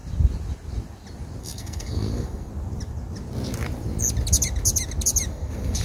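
Hummingbirds chattering in high, dry chip notes: a short run about one and a half seconds in, then a longer, rapid burst of chips near the end, the kind of chatter one hummingbird makes while chasing another from a feeder.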